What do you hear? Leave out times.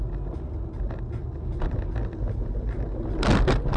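Car rumble heard from inside a moving car, picked up by a dashcam.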